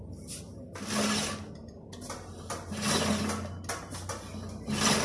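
Motorcycle rear wheel spun by hand and stopped with the rear disc brake, a whirring swish that swells and fades about three times, as the newly fitted rear brake pads are tested; the brake works properly.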